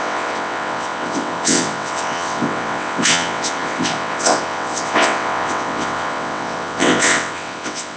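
Sharp, irregular clicks and taps of a screwdriver tip working against a Glock pistol slide, pressing in its spring-loaded pin so the new rear slide cover plate can be slid into place. A quick double click comes about seven seconds in.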